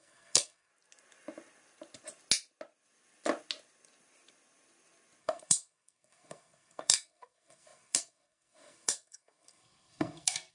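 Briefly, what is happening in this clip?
Small screwdriver prying the glued plastic top cover off a 12 V sealed lead-acid battery: many irregular sharp clicks and snaps of plastic, with short scrapes in between.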